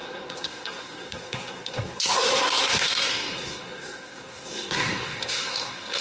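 Bamboo shinai clicking and tapping against each other as two kendo players engage, then a loud kiai shout held on one pitch about two seconds in, and another loud kiai near the end.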